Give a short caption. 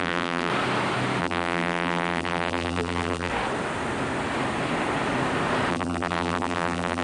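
Steady road-vehicle noise.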